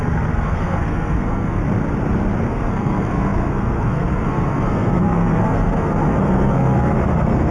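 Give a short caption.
Motorcycle riding in city traffic.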